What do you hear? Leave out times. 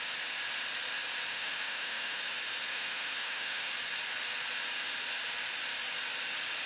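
Large band sawmill blade re-sawing a monkeypod slab lengthwise as the carriage feeds it through. It makes a steady, even hiss of blade in hardwood, with a faint machine hum beneath.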